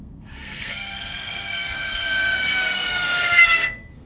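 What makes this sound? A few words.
linear actuator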